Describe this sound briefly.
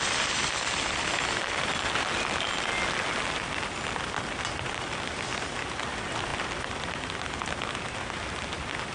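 Crepe batter sizzling faintly in a small pan on a gas-canister camp stove.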